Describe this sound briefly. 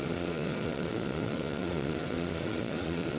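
Boeing 737-800 jet engines running steadily at taxi power as the airliner moves away: an even rushing noise with a high whine that slowly fades.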